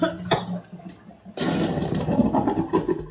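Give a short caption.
Bathroom sink water draining: two short gulps early on.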